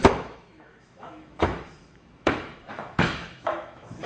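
Throwing axes hitting wooden target boards: five sharp knocks, the first and loudest about a quarter second in, each dying away in a short echo.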